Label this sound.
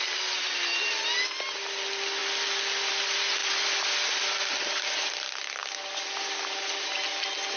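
drainage pump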